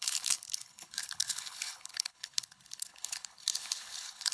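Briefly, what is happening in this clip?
Small clear plastic bags of square resin diamond-painting drills crinkling as they are handled and opened, with drills poured from a bag into a small glass jar.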